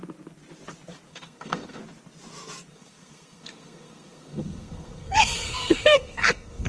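A cat meowing a few times, short calls that rise and fall in pitch, over wind rumbling on the microphone. Before that, scattered faint clicks and knocks.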